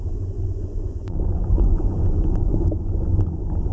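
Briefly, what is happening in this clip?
Rushing mountain-stream water heard underwater through a submerged camera: a loud, low, muffled rumble with scattered knocks and clicks.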